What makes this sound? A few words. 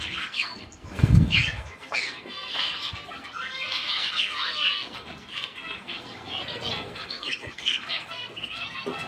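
aviary birds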